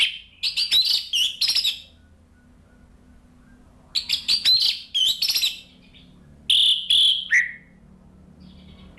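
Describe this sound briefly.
Orange-headed thrush (anis merah) singing loudly and in full voice, in a dozen or so bursts of rich, varied whistled and chattering notes.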